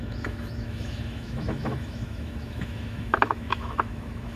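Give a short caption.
Small clicks and taps of bolts being set by hand into a Briggs & Stratton push mower's plastic recoil starter cover.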